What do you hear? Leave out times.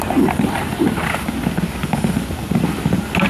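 Horse cantering on a sand arena.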